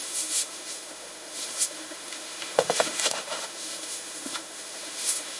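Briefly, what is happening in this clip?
Nitrile-gloved hands handling a plastic engine-oil bottle.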